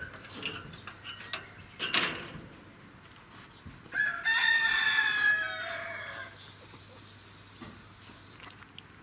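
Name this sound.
rooster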